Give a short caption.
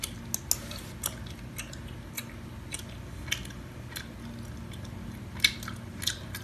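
Gum being chewed close to the microphone.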